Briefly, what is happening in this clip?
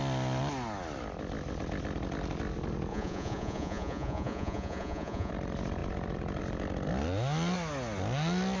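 Echo gas chainsaw revving up in four bursts and idling in between.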